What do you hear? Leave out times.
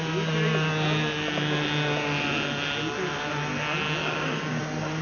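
O.S. .32 glow engine of a radio-controlled model airplane in flight, running steadily at a constant pitch, with a higher whine above it that comes and goes.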